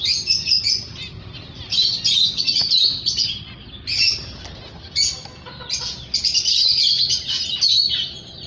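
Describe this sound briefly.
Flock of caged zebra finches calling: many short, high-pitched chirps and beeps from several birds at once, overlapping in a continuous chatter.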